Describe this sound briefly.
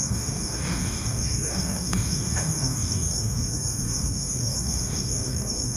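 Steady high-pitched chirring of crickets.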